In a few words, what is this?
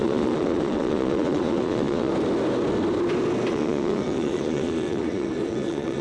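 forge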